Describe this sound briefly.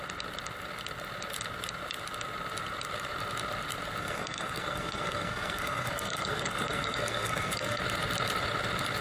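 Motorcycle riding along a wet road.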